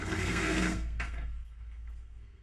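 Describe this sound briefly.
Mini welding inverter's metal case dragged and turned round on the workbench surface.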